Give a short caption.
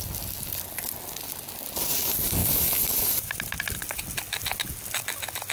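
Food frying in a cast-iron skillet over a campfire: a steady sizzle full of small crackles, with scattered taps and clicks.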